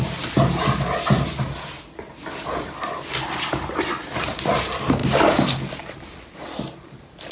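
Rottweiler panting close up in irregular bursts, with a few short whimpers.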